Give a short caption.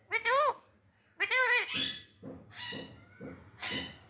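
Alexandrine parakeet chicks squawking with begging calls as they wait to be hand-fed.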